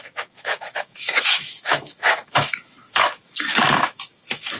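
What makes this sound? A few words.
pen on paper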